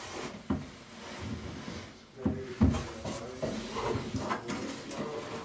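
Handling noises in a small wooden cabin: a few clunks and knocks, the loudest about two and a half seconds in, with rustling in between.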